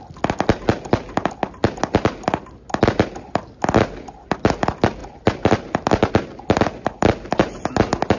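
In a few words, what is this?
fireworks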